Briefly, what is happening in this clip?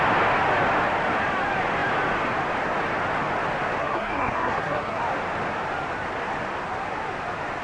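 Large boxing crowd in an open-air stadium cheering and yelling together.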